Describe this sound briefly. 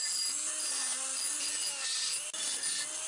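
Handheld straight die grinder running and grinding, cleaning up a small tungsten slug. Its whine wavers in pitch as the bit bites and eases off, over a steady high hiss.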